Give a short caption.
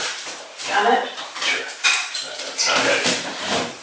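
Irregular knocks, clatter and rustling as people climb in and out of a bathtub and hold a large canvas against a tiled wall, with indistinct talking mixed in.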